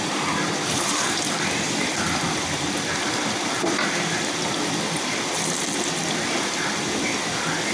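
Gram-flour-battered palm fruit pieces deep-frying in oil in a small pan over a medium flame: a quiet, steady sizzle and bubbling. About three and a half seconds in, a couple of short sharp clicks.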